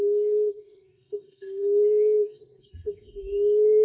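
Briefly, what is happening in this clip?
Emerald dove cooing.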